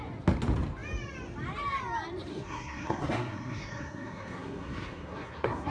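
Children's high-pitched voices calling out and squealing, with no clear words. A sharp, loud knock comes about half a second in, and a few smaller knocks follow.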